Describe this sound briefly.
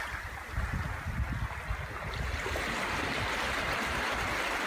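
Small waves washing up onto a sandy shore.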